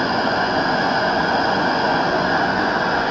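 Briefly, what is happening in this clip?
Mini propane-butane canister stove burning at high flame.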